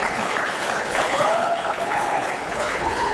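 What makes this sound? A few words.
baseball bat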